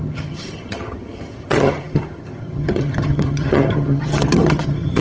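Knocks and clatter of plastic kitchen containers and a measuring cup being handled on a counter as sugar is measured out. There is one sharp knock about one and a half seconds in, then a run of lighter clicks and knocks.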